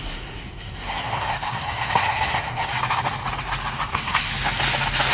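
Bristle brush scrubbing oil paint onto canvas: rough rubbing strokes that start about half a second in and grow louder toward the end.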